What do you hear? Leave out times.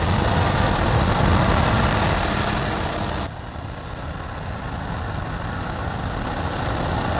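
RS-25 liquid-fuelled rocket engine firing on a ground test stand: a steady, rushing noise with a deep rumble underneath.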